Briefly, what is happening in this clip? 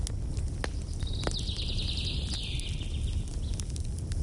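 Campfire crackling, with sharp scattered pops over a low steady rumble.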